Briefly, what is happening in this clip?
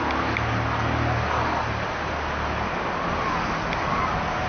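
Whitewater rapids of the Teesta River rushing steadily, with short high wavering calls heard here and there over the water.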